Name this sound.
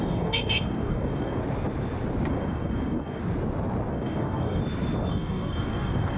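bicycle riding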